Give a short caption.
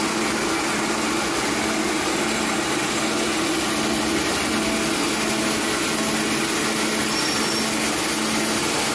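Small rice milling machine running steadily while hulling and polishing paddy.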